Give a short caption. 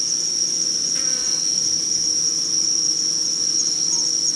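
A steady, high-pitched insect trill with a fast even pulse runs throughout, over a low buzzing hum from a ball of Japanese honeybees clustered on a hornet at the hive entrance.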